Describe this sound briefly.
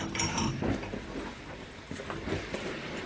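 Handling noises of a garment being put on.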